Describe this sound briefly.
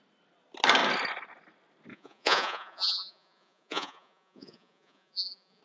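A squash rally.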